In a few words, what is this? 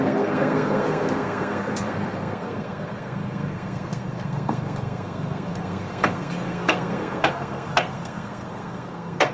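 blade quenching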